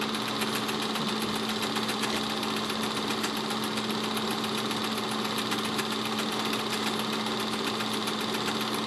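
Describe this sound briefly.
8mm film projector running: a steady motor hum with a fast, even clatter of the film being pulled through the gate.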